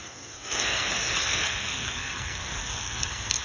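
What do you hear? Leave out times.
Garden hose spray nozzle hissing steadily as it waters garden soil and onion plants, the hiss swelling and easing as the spray is moved along the rows.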